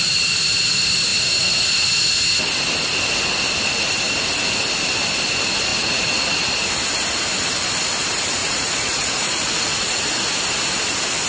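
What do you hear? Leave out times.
Military jet engines running: a dense steady rushing noise with several high whining turbine tones. The mix changes abruptly a few times, as the sound switches from one aircraft to another.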